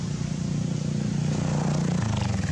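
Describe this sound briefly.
A passing motor vehicle's engine.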